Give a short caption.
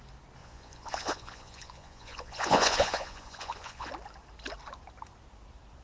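A hooked mullet thrashing at the surface in shallow water at the bank, splashing in bursts.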